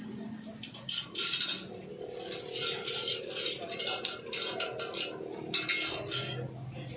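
Stiff copper wire clinking and rustling as it is threaded and wound by hand onto a small coil core: many short, light metallic ticks and clinks at an irregular pace.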